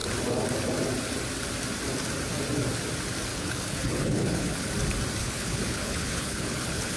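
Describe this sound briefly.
Steady rain falling.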